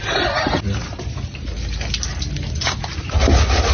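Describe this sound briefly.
Scraping and rubbing of a hand brush scrubbing grime off an engine, in scattered short strokes.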